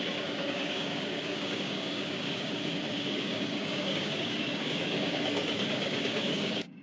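A double-stack container freight train rolling past, a steady rumble and rattle of wheels and cars heard through a trackside railcam microphone. The sound cuts off suddenly near the end, leaving a faint steady hiss.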